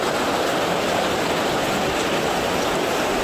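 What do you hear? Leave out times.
The Virgin River rushing steadily, a continuous even wash of water noise.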